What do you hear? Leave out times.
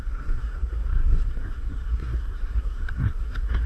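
Wind buffeting a helmet-mounted action camera's microphone while skiing downhill, with the skis hissing and scraping over packed snow.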